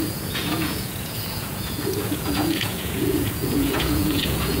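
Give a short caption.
A kitten chewing a mouse.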